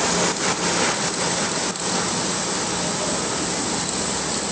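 Steady crackling hiss of welding on a steel structure, with a thin high steady whine running through it.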